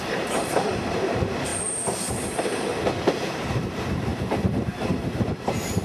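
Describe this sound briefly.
KiHa 48 diesel railcar heard from its open-windowed trolley car while running, its wheels clicking over the rail joints over a steady rumble.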